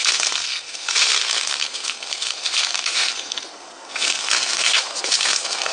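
Footsteps crunching through dry fallen bamboo leaves and dead stalks, a crackling crunch with each step and a short lull about three and a half seconds in.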